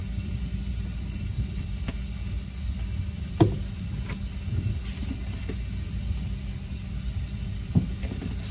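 Ground meat sizzling in a frying pan on a gas stove, with two light knocks, about three and a half seconds in and again near the end.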